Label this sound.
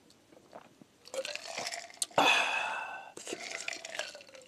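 drinking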